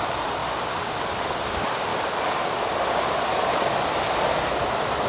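Steady hiss of distant highway traffic, swelling slightly in the middle and easing off again.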